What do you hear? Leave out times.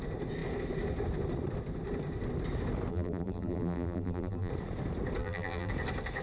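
Narrow-gauge steam locomotive under way, a steady running noise of the engine and its wheels on the rails.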